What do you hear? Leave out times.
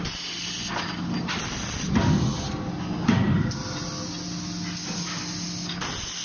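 CNC die forging hammer working hot steel: several sharp blows at uneven intervals over a constant hiss of air and a steady low machine hum.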